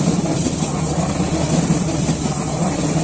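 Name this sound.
passenger train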